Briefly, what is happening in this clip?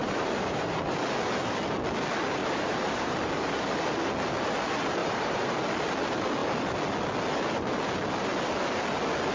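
Storm wind buffeting the microphone over heavy breaking seas: a loud, steady rush of wind and surf around a small fishing boat.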